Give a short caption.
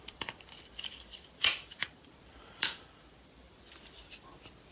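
Small plastic clicks and taps from a Lima 00 gauge locomotive bogie being handled as its motor housing is pressed onto the casing.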